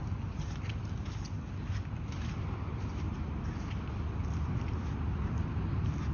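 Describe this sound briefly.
Footsteps on sand: faint, scattered soft clicks and scuffs over a steady low outdoor rumble.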